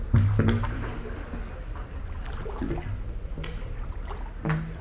sounds of sea and night walkers, little owl, walk inside of concrete pool